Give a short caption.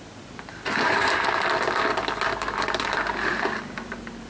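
Crinkling and rustling of a plastic zip-top bag of shredded cheese being shaken out.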